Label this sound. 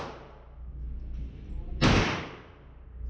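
rifle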